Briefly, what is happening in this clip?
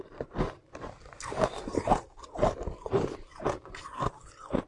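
Close-up crunching and chewing of small frozen sweet ice treats: a fast run of sharp crunches, broken by a couple of short pauses.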